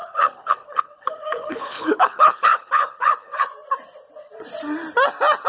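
A person laughing hard in a run of short, high-pitched 'ha' bursts, about three to four a second, with a brief pause about four seconds in before the laughter picks up again.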